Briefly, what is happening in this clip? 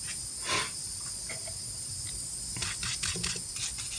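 Paintbrush scrubbing and dabbing soapy water onto an aluminium engine crankcase.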